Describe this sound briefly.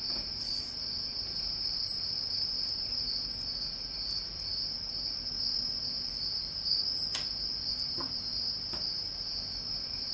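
A steady high-pitched cricket-like trill, unbroken throughout, with a few faint clicks.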